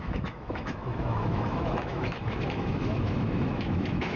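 Kč4 narrow-gauge steam locomotive and tender rolling slowly past close by, with irregular clicks and clanks from the wheels on the rail and from the running gear over a steady running noise.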